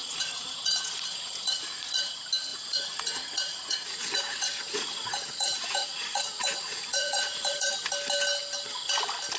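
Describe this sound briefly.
Outdoor ambience.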